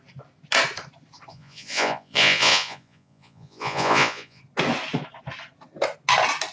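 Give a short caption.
Sealed hockey card box being unwrapped and opened by hand: irregular crinkling and tearing of plastic wrap and cardboard, with a few sharp knocks as the box and pack are handled.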